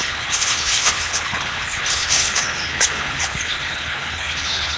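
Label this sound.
outdoor ambience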